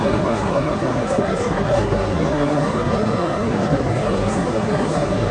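CAF Urbos 3 tram running along its track, heard from inside the driver's cab: a steady rumble with a constant humming tone on top.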